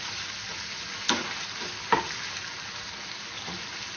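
Beef mince sizzling as it fries in olive oil in a frying pan, stirred with a wooden spatula that scrapes and knocks sharply against the pan twice, about a second in and again about two seconds in.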